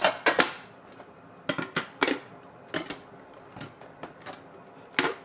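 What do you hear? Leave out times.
Kitchen tap running into a stainless-steel sink while a frying pan is scrubbed.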